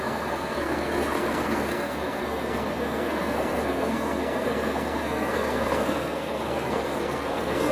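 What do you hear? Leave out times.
Mini water-borehole drilling rig running, its drill rod turning down into the ground over a steady low engine hum.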